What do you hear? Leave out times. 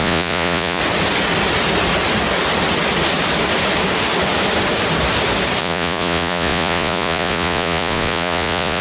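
Side paddle wheels of the 1901 Lake Lucerne paddle steamer Uri churning the water as the boat pulls away from the pier.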